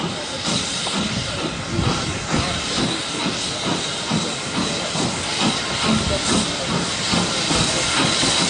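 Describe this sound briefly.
M7 0-4-4 tank steam locomotive 30053 working a train away from the station, its exhaust chuffing in regular beats with steam hissing, getting louder as it comes closer.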